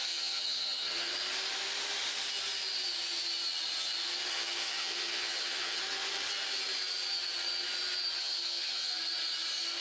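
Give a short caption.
Angle grinder with an abrasive cutting disc, running steadily while cutting through a leather sneaker and its rubber sole.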